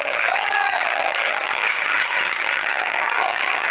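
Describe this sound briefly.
Table tennis rallies: a celluloid-type ball ticking off rackets and bouncing on the table in a large, echoing hall.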